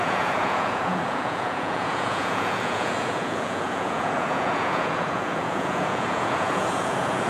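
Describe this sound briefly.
Boeing 737-700 airliner on final approach.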